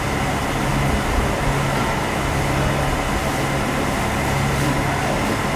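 Steady background noise with a low hum, picked up through the stage microphone, with no voice in it.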